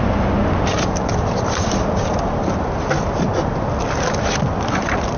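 Cardboard box flaps and plastic-bagged parts being handled as the box is unpacked: scattered crinkles, rustles and sharp clicks, heard over a steady low background hum.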